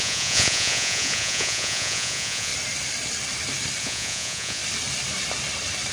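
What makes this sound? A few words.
frying food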